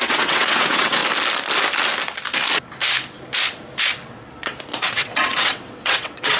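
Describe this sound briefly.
Aerosol cooking-oil spray hissing over small dried fish in an air fryer basket.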